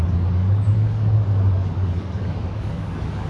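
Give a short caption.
A steady low rumble.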